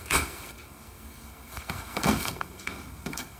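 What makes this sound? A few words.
cabinet door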